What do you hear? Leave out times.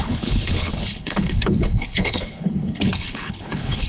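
Low, steady rumble of wind and water around a small outrigger boat, with scattered light clicks and knocks.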